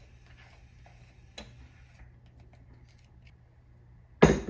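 Silicone spatula scraping a small glass bowl, making faint scattered ticks, then a loud double knock of kitchenware on the counter near the end.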